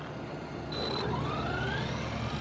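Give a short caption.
Brushless motor and drivetrain of an Arrma Vendetta 3S BLX radio-controlled car whining as it speeds up and slows down, running a stock 17-tooth pinion on a half-charged 3S battery. The whine rises and falls in pitch over several passes.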